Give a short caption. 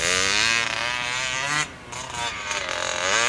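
Dirt bike engine heard at a distance, revving up and down as it rides the track, its pitch climbing and dropping again and again through gear changes.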